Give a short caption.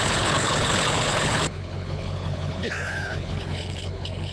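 Ford F-350's 7.3 Powerstroke turbo-diesel V8 idling steadily.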